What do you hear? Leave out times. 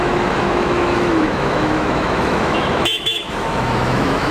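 Caterpillar 972M wheel loader's diesel engine working under load, its note stepping up and down in pitch as the loader digs and lifts, over a steady mechanical din.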